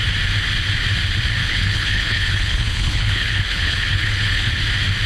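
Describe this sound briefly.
Touring motorcycle cruising at highway speed: a steady rush of wind over the microphone over the engine's low, even drone, with no change in speed.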